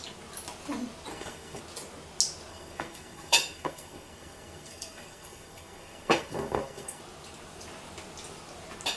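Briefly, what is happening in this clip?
Scattered light clinks and taps of spoons and hands against plates as pomegranate seeds are picked out of the fruit halves.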